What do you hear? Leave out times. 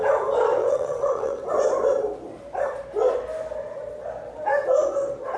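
A dog whining in long, drawn-out whines, about three in a row with short breaks between them.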